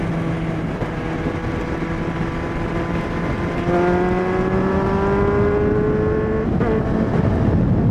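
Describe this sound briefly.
Motorcycle engine pulling up through the revs over steady road and wind noise.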